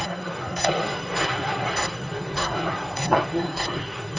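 Bedside patient monitor beeping faintly and evenly with the pulse, a little under two short high-pitched beeps a second: the heartbeat tone of the monitor during an ICU procedure.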